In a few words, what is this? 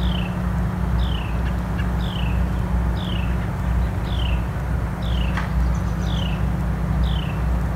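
bird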